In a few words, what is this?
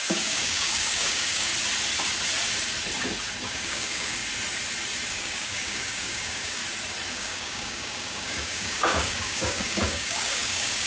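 faucet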